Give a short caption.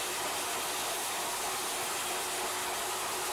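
Belt-driven stone lathe running steadily while a hand-held tool cuts into a spinning soapstone block, a steady machine hum with a hiss from the cutting.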